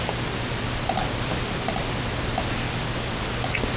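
A few faint, sparse clicks from a computer keyboard and mouse while a plus object is entered in the patch, about six in four seconds, over a low steady hum.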